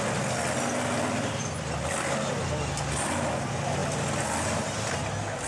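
Engine of an off-road rock-racing buggy running low and revving up in about four short bursts as it climbs over boulders.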